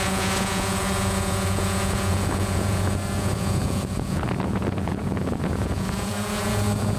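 DJI Phantom quadcopter's electric motors and propellers humming steadily, picked up by the GoPro carried on the drone, with wind buffeting the microphone. The hum fades under the wind noise past the middle and comes back near the end.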